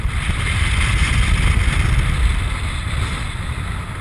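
Airflow rushing over the camera microphone of a paraglider in flight: a steady low rumble with a hiss that swells slightly in the middle.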